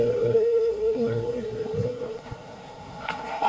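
A faint, steady pure tone that slowly fades away about two and a half seconds in, followed by near silence.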